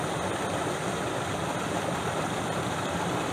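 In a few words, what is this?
waterfall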